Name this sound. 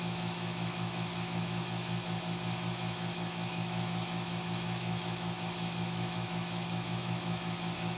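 cat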